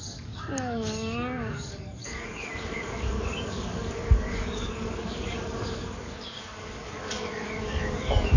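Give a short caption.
A bee buzzing steadily at flowering blossoms.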